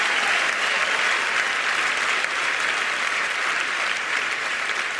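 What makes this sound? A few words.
audience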